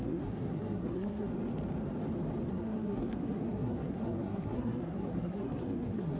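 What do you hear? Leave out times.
Boeing 737-800 landing roll heard from inside the cabin over the wing.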